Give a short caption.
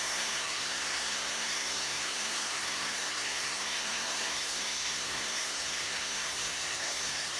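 Steady hiss of steam escaping from a steam locomotive, with no exhaust beats.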